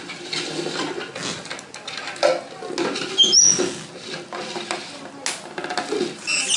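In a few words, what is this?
cat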